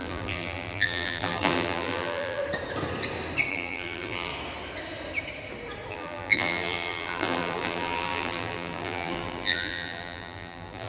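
Badminton doubles rally: a string of sharp racket hits on the shuttlecock at irregular intervals, echoing in a large hall, with brief squeaks of shoes on the court floor between them.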